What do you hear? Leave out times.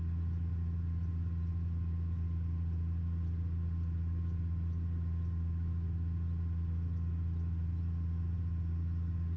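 Diesel tractor engine running steadily under load, heard from inside the cab.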